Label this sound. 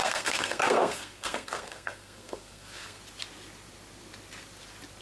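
sprinkles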